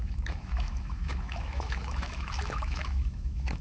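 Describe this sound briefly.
Water sloshing and splashing, with many short sharp clicks and knocks scattered through it, over a steady low rumble.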